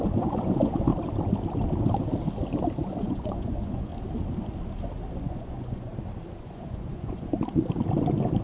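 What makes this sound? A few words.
scuba bubbles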